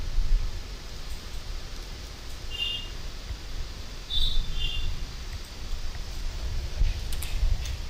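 A few faint computer mouse clicks against quiet room noise.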